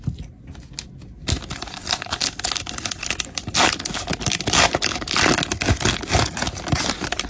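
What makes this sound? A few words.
foil wrapper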